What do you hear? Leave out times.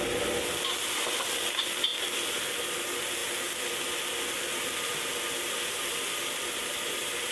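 Vegetables sizzling in hot oil and being stirred and scraped with a metal ladle in a steel wok, over the steady rumble of a gas burner.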